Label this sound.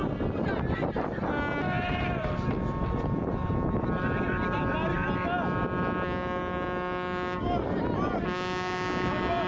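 horn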